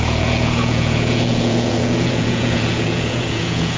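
Single-engine Cessna light airplane's piston engine and propeller running at takeoff power, a steady drone that slowly fades as the plane lifts off and climbs away.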